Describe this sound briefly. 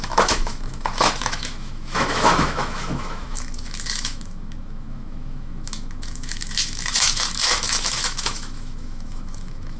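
Retail foil packs of hockey trading cards being torn open, their wrappers ripping and crinkling in a string of irregular crackles.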